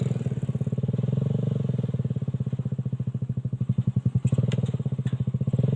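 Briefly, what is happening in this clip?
Suzuki Satria FU 150cc single-cylinder motorcycle engine running a homemade buggy, a steady rapid putter at fairly even revs.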